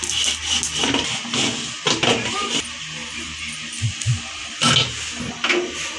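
Aluminium pressure cooker being closed on a gas stove: a faint hiss in the first few seconds, then a few sharp metal clicks and knocks as the lid is fitted and handled.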